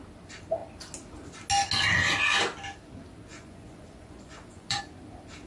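Metal spoons clinking and scraping in ceramic bowls as people eat: a loud clink and scrape about one and a half seconds in, then a lighter click and another scrape near the end.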